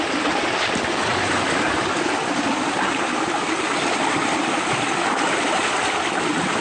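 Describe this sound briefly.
Shallow creek water running steadily over a rocky bed, with people wading upstream through it and splashing their feet in the water.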